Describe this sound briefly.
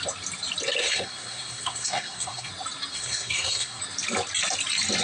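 Kitchen tap running into a sink, with irregular splashing as something is rinsed under the stream.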